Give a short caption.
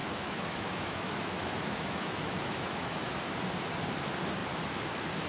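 Steady rain falling onto open water: a dense, even hiss of countless drops splashing on the surface.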